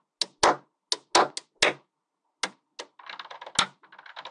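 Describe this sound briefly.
Small magnetic balls clicking as they snap onto one another: dozens of sharp single clicks, often in quick runs of two to four.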